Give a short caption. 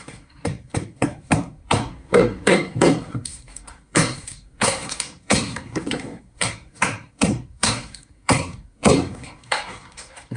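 Kharkiv Forge Russian-style bearded axe hewing green wood on a chopping block.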